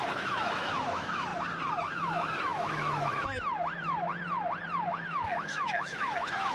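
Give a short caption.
Police car siren on a fast yelp.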